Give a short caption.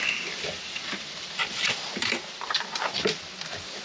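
Hands handling a dashboard wiring harness and a plastic switch panel: scattered small plastic clicks and wire rustles.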